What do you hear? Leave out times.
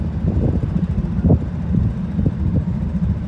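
Small kart engines running at idle on the starting grid, a steady low engine drone, with gusts of wind buffeting the microphone.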